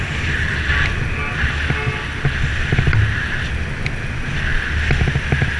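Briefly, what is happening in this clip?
Steady wind rush on the microphone and tyre noise from a moving bicycle, with several sharp clicks and rattles from the bike as it rides over the road surface.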